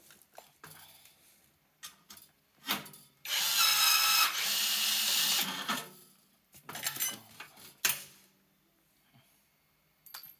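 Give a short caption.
Cordless rivet gun setting a small blind rivet in thin sheet metal: after a few handling clicks.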